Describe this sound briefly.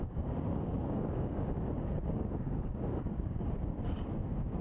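Loud, steady wind rushing over an action camera's microphone at downhill longboarding speed, mixed with the low rolling rumble of urethane longboard wheels on asphalt.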